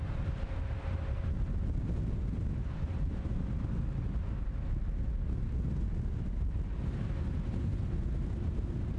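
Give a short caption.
Wind buffeting the microphone over a steady low rumble from the engines of a large tanker and its tugs.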